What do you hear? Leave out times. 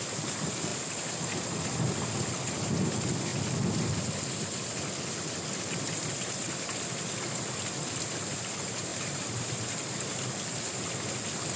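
Heavy rain pouring steadily.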